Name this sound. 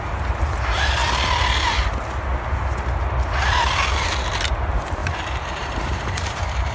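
RC car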